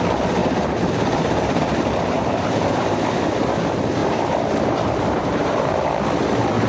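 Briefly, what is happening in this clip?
Mi-17 helicopter hovering low overhead: loud, steady rotor and turbine engine noise with a thin high whine above it.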